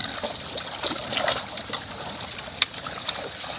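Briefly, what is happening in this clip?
Pigs wading and rooting in shallow muddy water.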